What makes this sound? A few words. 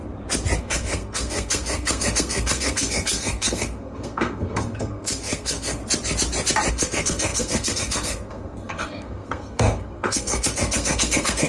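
overlock machine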